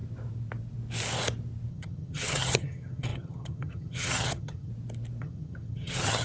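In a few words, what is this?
blade sharpening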